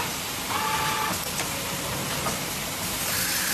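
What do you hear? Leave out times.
Factory machines in three cuts. First a twin-shaft metal shredder's cutter discs crunching metal pieces over a low motor hum.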